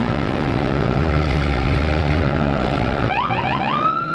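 Classic Ford Mustang engines running as the cars pull away. About three seconds in, a police-style siren on the sheriff-liveried Mustang gives four or five quick rising chirps and then one longer rising wail that holds steady near the end.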